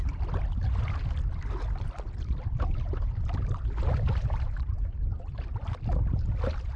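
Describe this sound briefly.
Kayak paddle strokes dipping and splashing in the water, over a steady low rumble of wind on the microphone.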